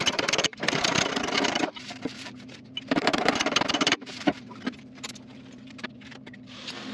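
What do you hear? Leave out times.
Irregular scraping, knocking and rustling of hands and tools on a bare sheet-metal fender, in two busier spells, over a faint steady hum.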